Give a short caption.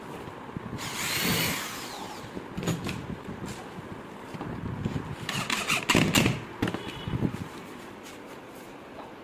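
Cordless drill running in about four short bursts against a laminated wooden box panel, its motor whine rising and falling with each burst, with scattered knocks and clicks between.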